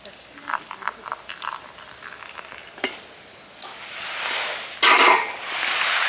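A few light clicks and taps, then a hiss that swells, flares loudly for a moment about four and a half seconds in and settles into a softer steady hiss.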